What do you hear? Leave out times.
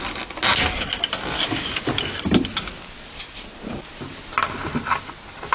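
Scattered clicks, knocks and scrapes of hands and parts being handled at the gearbox filler in the engine bay of an amphibious ATV.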